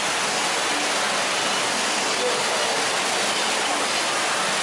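Small artificial waterfall spilling over rockwork into a pool: a steady rush of water with no breaks.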